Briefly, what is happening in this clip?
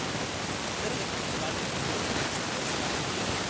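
Steady, loud hiss with no speech, spread evenly from low to high pitch, with a few faint brief clicks.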